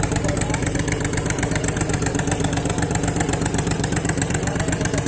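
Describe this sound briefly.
An engine running steadily at idle, a constant low drone that does not change.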